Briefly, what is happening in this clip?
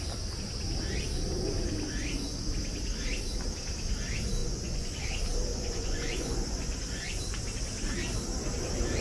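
Insects droning steadily at a high pitch.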